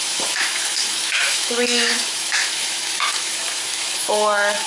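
A spoon scraping sauce out of a plastic tub and tapping it into a pot of browned ground turkey, a run of short scrapes and knocks over a faint steady sizzle from the pan. Two brief squeaks come through, one about one and a half seconds in and a rising one near the end.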